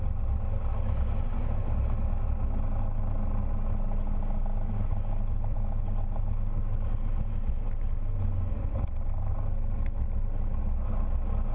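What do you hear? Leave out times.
Scooter riding at steady road speed, heard from a camera mounted on it: a steady engine drone under heavy, wavering wind rumble.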